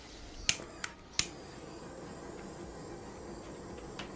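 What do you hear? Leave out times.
Handheld kitchen blowtorch being lit.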